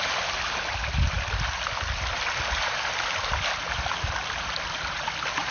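Steady splashing and churning of pond water as pangasius catfish feed at the surface, with irregular low rumbles.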